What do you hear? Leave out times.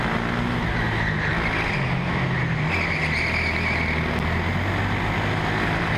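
KZ shifter kart's 125cc two-stroke engine running hard through a lap. Its pitch climbs and drops in steps over and over as it is worked up and down through the gears.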